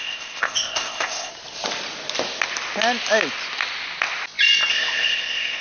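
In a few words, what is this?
table tennis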